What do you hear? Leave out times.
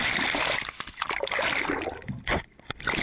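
Ocean water splashing and sloshing in irregular bursts against a wrist-mounted GoPro as the surfer paddles through the waves.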